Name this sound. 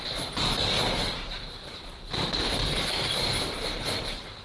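punching bag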